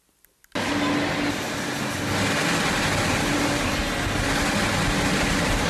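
Loud, dense ambient noise of an interactive installation space, with a steady low hum, cutting in suddenly about a second in.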